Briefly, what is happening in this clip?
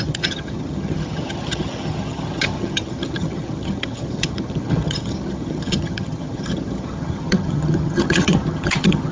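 Small metal parts clicking and being handled on the Honda CT70 clutch assembly.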